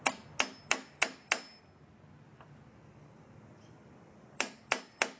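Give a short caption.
Hammer tapping a punch against an aluminium extrusion to mark hole positions before drilling pilot holes.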